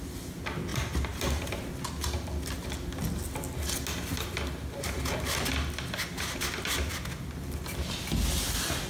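Hands handling a plastic Nerf Raptorstrike blaster and its scope: scattered small clicks and taps, a brief rubbing scrape near the end, then one sharper click just before it ends.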